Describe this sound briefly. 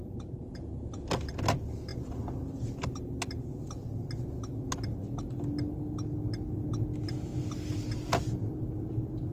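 Inside a car's cabin while driving slowly: low engine and road rumble.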